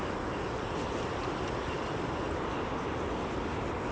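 Steady rush of water flowing through a spillway, an even noise that does not change.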